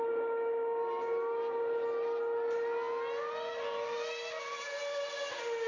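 Formula One car engines screaming at high revs: one holds a steady high note while another rises in pitch again and again as it accelerates up through the gears, until about five and a half seconds in.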